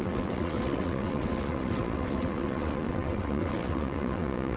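Steady background noise: a low hum with a hiss over it, unchanging, with no distinct event.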